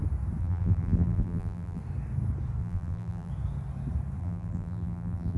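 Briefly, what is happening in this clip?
Wind rumbling unevenly on the microphone, with many small irregular low thumps.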